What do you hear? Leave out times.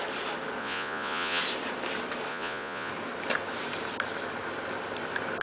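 Belgian Shepherd Groenendael puppy chewing on a piece of cardboard: scattered soft crackles and crunches.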